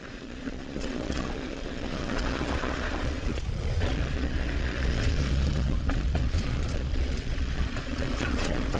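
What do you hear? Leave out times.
Mountain bike riding down a rough dirt trail, tyres rolling over dirt and rocks while the bike rattles and clatters, with wind rushing over the microphone.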